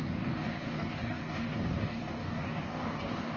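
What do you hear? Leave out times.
1986 Ford Thunderbird's catless, straight-piped dual exhaust with side-exit turndowns, the engine running at low speed as the car moves, its level rising and falling.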